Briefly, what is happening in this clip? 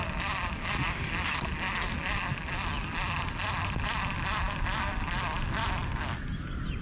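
Outdoor wildlife chorus.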